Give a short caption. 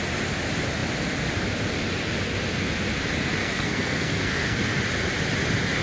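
Steady, loud rushing of water falling in a waterfall, an even noise with no breaks.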